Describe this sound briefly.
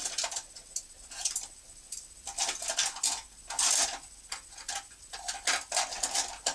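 Irregular light clicks, taps and rustles of small objects being handled, as in rummaging through makeup items and brushes.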